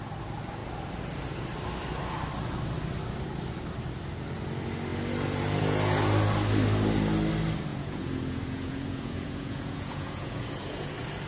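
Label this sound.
engine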